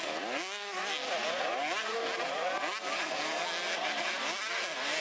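Several 85 cc two-stroke motocross bikes racing up a hill together, their engines revving hard with many overlapping pitches rising and falling.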